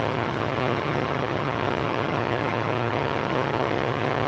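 Monarch 20-CM heavy engine lathe running with its spindle and faceplate turning: a steady mechanical hum and whir that does not change.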